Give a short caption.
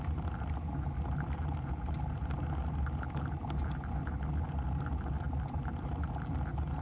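Steady wind rumble on a bicycle-mounted camera's microphone mixed with the road bike's tyre noise on asphalt while riding, with a few short sharp clicks scattered through.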